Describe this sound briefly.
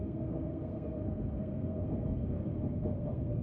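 Kaohsiung light rail tram running, heard from inside the car: a steady rumble of wheels on track under a steady motor whine.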